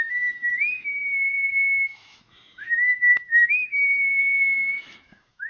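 A person whistling a slow tune of long held notes, each phrase opening with a short upward slide and stepping up in pitch partway through. Two phrases of about two seconds each, with a third starting near the end.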